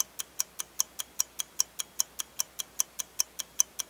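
Even, rapid ticking like a clock, about five ticks a second, with no other sound.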